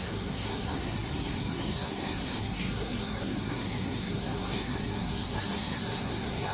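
Indistinct voices of people talking close by, louder briefly near the end, over a steady low hum.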